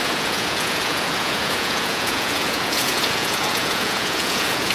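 Spring water pouring steadily from a spout in a hollow tree trunk and splashing onto the ground below.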